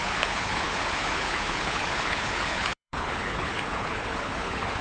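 Steady outdoor background noise, an even hiss with no clear single source. It drops out completely for a moment about three seconds in, then resumes.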